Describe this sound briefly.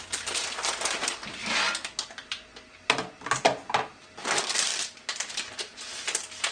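Thin plastic being handled, crinkling and clicking in long bursts with short pauses: the plastic pasta cooker and its lid, and perhaps its wrapping, being taken out and handled.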